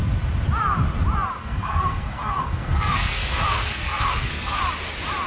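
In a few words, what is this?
bird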